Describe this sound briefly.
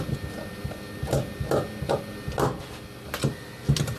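Irregular sharp plastic clicks and taps as the plunger of a Siemens 3TB41 contactor relay is pressed in by hand and released while its contact terminals are checked for continuity.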